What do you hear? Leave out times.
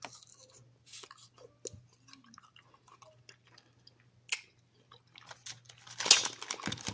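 Close-up chewing and crunching of frozen, jello-coated grapes.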